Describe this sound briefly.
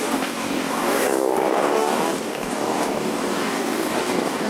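Motorcycle engine running while riding on a rough road, its pitch drifting slowly up and down.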